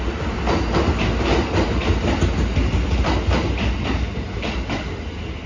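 Kintetsu 'Raku' charter train with double-deck Vista cars running past: wheels clicking over rail joints in pairs over a steady low rumble. It fades as the last car goes by near the end.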